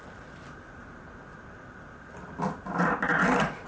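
Knife blade pushed and slid down through a tough palm frond into an end-grain wooden cutting board: one cut lasting about a second, beginning a little past halfway.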